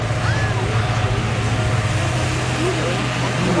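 Petrol-engine inflator fans running with a steady hum while hot-air balloon envelopes are cold-inflated, with crowd chatter over them.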